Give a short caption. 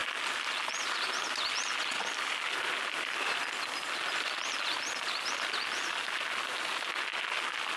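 Steady crunching and crackling on a forest trail.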